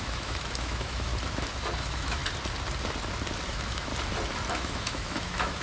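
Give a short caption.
Steady rain falling, with many close drips tapping irregularly on nearby surfaces.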